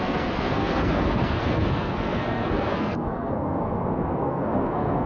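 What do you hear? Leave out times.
Whitewater rapids rushing and splashing around a kayak, picked up close on an action camera as a loud, dense rumble.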